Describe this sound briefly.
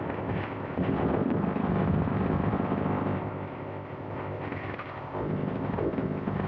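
Battle noise: a dense, continuous din of rifle and machine-gun fire mixed with artillery shell bursts.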